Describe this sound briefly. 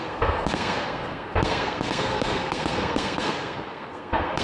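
Japanese starmine fireworks barrage.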